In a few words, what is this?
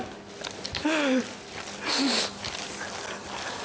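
laughter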